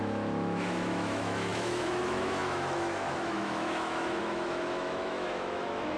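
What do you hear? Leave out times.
Loud drag-racing car engine running at fairly steady, high revs.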